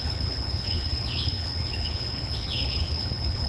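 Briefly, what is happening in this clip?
Backyard woodland ambience: a steady high-pitched insect drone.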